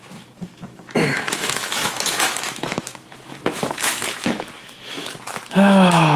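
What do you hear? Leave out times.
Clear contact paper being peeled off a painted car panel, crinkling and tearing in spells, with one sharp click.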